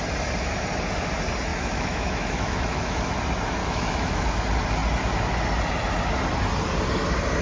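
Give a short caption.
Semi truck running down the road: a steady rumble of diesel engine and tyre noise.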